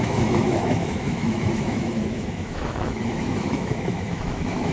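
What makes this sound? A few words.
passenger train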